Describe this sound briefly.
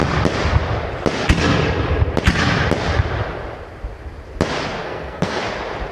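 Fireworks display.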